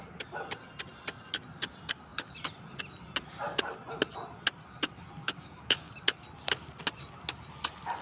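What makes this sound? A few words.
hand hoe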